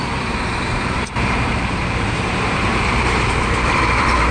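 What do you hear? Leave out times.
Heavy diesel trucks and other traffic driving past on a road, with engine rumble and tyre noise.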